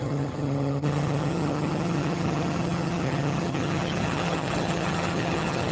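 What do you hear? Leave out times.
Car engine pulling under acceleration.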